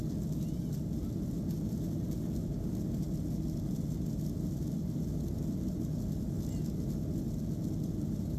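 Steady low rumble of a Ryanair Boeing 737's jet engines and airframe, heard from inside the passenger cabin as the airliner rolls along the ground before take-off.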